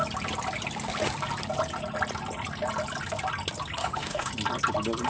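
Seawater lapping and splashing against the hull of a small wooden boat, an irregular wash full of little slaps and drips.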